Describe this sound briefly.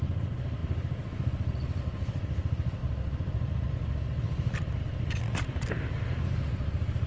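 A 2021 Honda PCX 125 scooter's single-cylinder engine running while under way, with heavy wind noise on the microphone.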